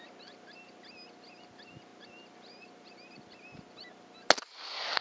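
A chorus of short, high, wavering yips and whines, then a single rifle shot about four seconds in at a coyote, the loudest sound. A burst of noise and one more sharp crack follow just after the shot.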